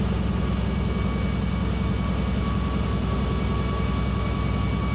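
Steady hum of running industrial machinery: a deep drone with a few constant high whining tones above it, unchanging throughout.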